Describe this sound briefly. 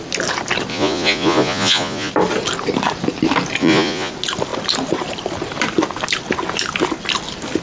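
Close-up eating sounds of chicken-feet satay (sate ceker) in sauce: chewing and crunching, with many sharp wet clicks and smacks.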